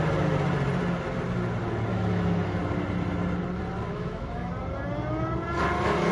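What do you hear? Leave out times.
Tractor diesel engine driving a forestry mulcher, its rotor grinding roots and soil.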